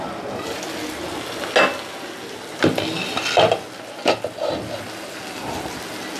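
Glass lid lifted off a kadai of simmering masala gravy, with a few sharp clanks of glass and metal, the loudest about one and a half seconds in. A faint steady sound of the gravy cooking runs underneath.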